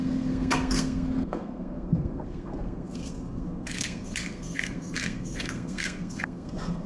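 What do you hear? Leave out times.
Kitchen cooking sounds: a run of sharp clicks.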